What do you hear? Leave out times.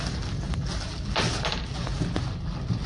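Thin plastic bag crinkling and rustling as it is worked off a block of stiff clay.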